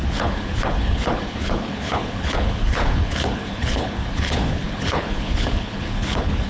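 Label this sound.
knife chopping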